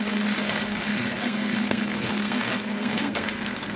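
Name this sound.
welder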